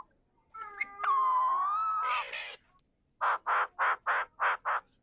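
Alexandrine (Pahari) parakeets calling: a short falling whistle, a long wavering whistled note that breaks into a harsh screech, then a quick run of six harsh squawks at about four a second.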